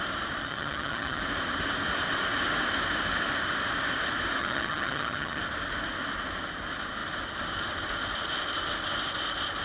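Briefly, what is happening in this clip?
Steady wind and road noise from a motorcycle cruising at speed, with the engine of a 2013 Triumph Rocket III Touring, a 2.3-litre three-cylinder, running underneath.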